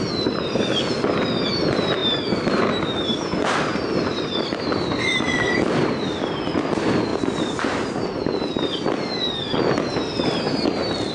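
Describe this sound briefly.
Fireworks going off in a continuous din of bangs and crackling.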